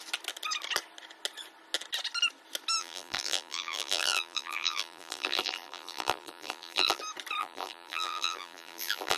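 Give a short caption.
Repeated short squeaks and clicks of plastic packaging and the plastic radio being handled while a Midland weather alert radio is unpacked.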